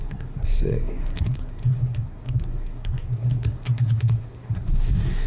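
Typing on a laptop keyboard: a run of quick, uneven key clicks that stops shortly before the end.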